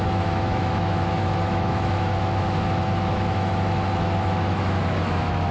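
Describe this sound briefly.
Buckeye Dream Machine powered parachute's engine and propeller running steadily in flight.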